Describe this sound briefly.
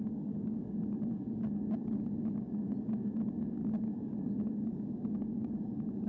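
Airbus A320 cabin noise on final approach and landing.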